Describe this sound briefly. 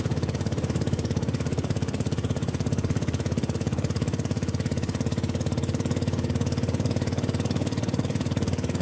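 Engine of a small motorised river boat running steadily at speed, with water rushing past the hull.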